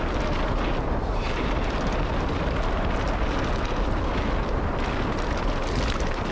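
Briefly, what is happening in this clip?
Loud, steady rushing noise of a mountain bike descending fast on a loose gravel and shale trail: knobbly tyres rolling over stones, with wind buffeting the microphone.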